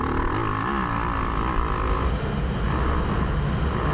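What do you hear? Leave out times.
Yamaha YZ450F single-cylinder four-stroke motocross engine ridden hard.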